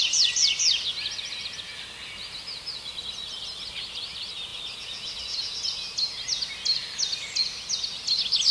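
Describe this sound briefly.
Songbird singing.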